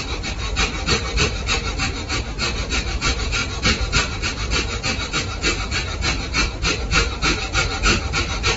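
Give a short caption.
Kapalabhati (breath of fire) breathing.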